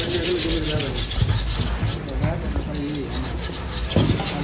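Abrasive paper rubbed by hand back and forth over the metal casing of a Hino FM1J truck gearbox, a scratchy rasp in quick repeated strokes.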